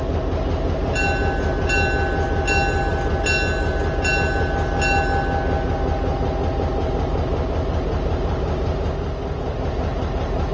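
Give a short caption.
Diesel-electric locomotives idling, their engines running with a steady low drone.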